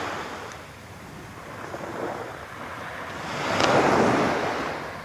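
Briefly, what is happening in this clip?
Small sea waves breaking and washing up a sandy beach.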